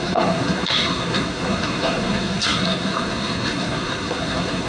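A few faint, sharp, crisp clicks from eating at a table with raw cucumber slices and a metal fork: two close together in the first second, another near the middle, and fainter ones after.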